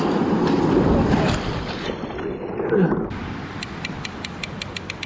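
Surf and wind on the microphone. Near the end a rapid, even clicking starts, about six clicks a second.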